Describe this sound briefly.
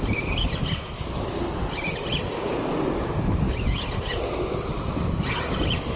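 Surf breaking and washing over a rocky shore, with wind buffeting the microphone.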